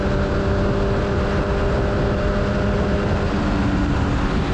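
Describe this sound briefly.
Sport motorcycle's engine at freeway cruise under heavy wind and road rush.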